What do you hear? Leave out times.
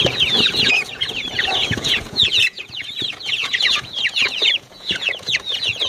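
A brood of four-week-old Light Sussex chicks peeping constantly while feeding, a dense chorus of many short, high, falling peeps overlapping without a break.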